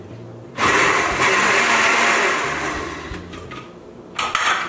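Countertop blender puréeing whole kumquats with a little water. It starts about a second in, runs loud for a couple of seconds and winds down, followed by a few sharp clicks near the end as the jar and lid are handled.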